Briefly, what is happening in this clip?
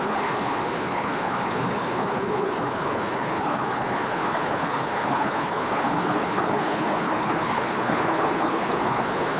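Steady highway traffic noise with the hum of heavy engines running.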